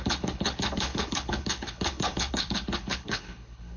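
Ink pen nib scratching across paper in quick, even flicking strokes, about eight a second, stopping about three seconds in.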